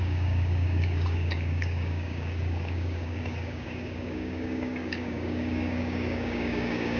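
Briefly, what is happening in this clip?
A person chewing juicy sweet-orange segments, with a few faint wet mouth clicks, over a steady low hum.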